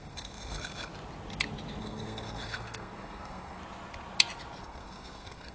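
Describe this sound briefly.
A utility knife blade dragged lightly along an 18650 lithium-ion cell, faintly scraping silicone adhesive off its plastic wrap. Small sharp clicks come now and then as the blade and cell are handled.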